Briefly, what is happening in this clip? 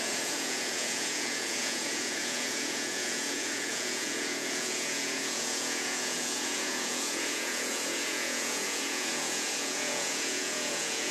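Drill jumbo working at a tunnel face: a loud, steady mechanical noise with a strong hiss over a low hum, unbroken throughout.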